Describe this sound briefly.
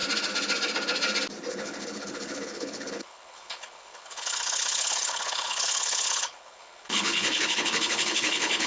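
Hand tools working a wooden cue butt.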